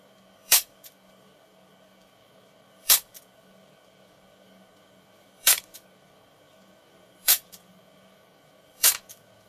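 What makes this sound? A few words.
air pistol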